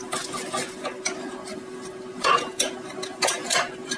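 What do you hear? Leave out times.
Irregular light metallic clicks and scrapes of a screwdriver working at a water pump's impeller, easing it outward because it rubs the pump's back wall and turns stiffly. A faint steady hum runs underneath.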